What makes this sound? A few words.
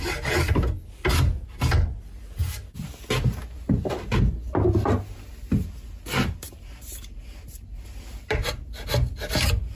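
rasp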